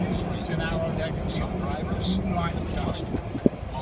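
Steady low hum of a car's engine and road rumble, heard from inside the cabin as it drives up a mountain road.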